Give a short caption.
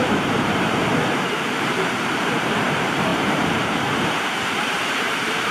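Muddy floodwater rushing through a swollen wadi and churning over a low concrete crossing: a loud, steady rush of turbulent water.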